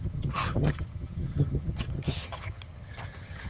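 Footsteps of a person walking down a paved hillside path, with a low rumble on the microphone; the steps thin out and grow quieter about two and a half seconds in.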